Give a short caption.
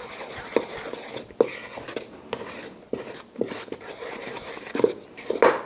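Wooden spoon stirring a stiff, powdery powdered-sugar batter in a stainless steel pot: scraping, with irregular light knocks against the pot.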